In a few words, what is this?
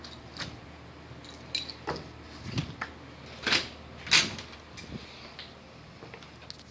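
handling noise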